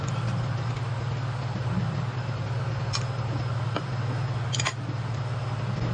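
Metal fork clinking against ceramic plates and bowls, a few sharp clicks in the second half, over a steady low hum.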